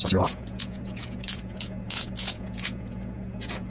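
Fingers picking leftover support material off the back of a small 3D-printed plastic plate: a series of faint, short plastic crackles and scratches at uneven spacing, about seven over three seconds.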